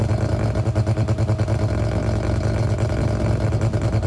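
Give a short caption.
Engine of a homebuilt open-wheel roadster with aluminium bodywork, running steadily under way and heard from the open cockpit.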